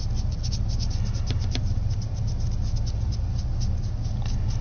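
Stiff paintbrush bristles scratching in quick short strokes over a plastic action figure's sculpted surface, dry brushing paint on, several strokes a second. A steady low hum runs underneath.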